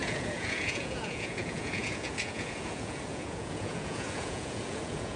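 Steady rush of flowing water, with a sharp click about two and a half seconds in.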